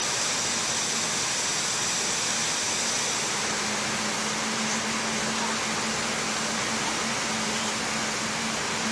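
Airbus A320 flight-deck noise in flight: a steady rushing hiss of air and ventilation with a steady hum that grows stronger about three and a half seconds in.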